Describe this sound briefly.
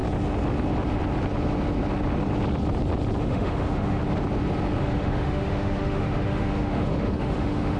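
Boat's outboard motor running steadily, with a constant hum and wind blowing on the microphone.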